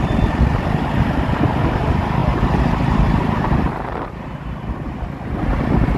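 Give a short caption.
Steady engine, tyre and wind noise heard from a vehicle moving along a road.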